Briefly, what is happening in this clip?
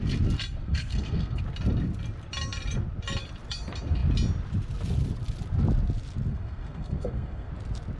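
Boat's anchor chain and line being pulled from the bow anchor locker.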